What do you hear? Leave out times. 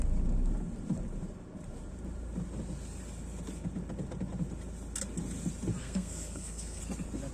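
Car cabin noise from a manual-transmission car.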